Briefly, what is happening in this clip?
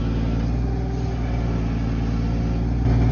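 Heavy diesel engine of a Mack crane truck running.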